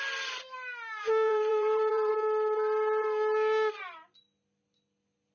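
Conch shell (shankh) blown: a short breathy note that sags in pitch, then after a brief break a long steady note of about two and a half seconds that drops in pitch as it dies away.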